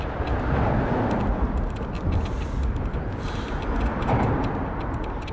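Wind rushing over the microphone with a steady low rumble as a bicycle rolls along, with scattered light rattling ticks.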